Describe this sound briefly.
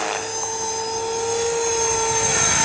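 Small radio-controlled helicopter in flight, its rotor and motor whine dipping and rising in pitch over and over as it manoeuvres.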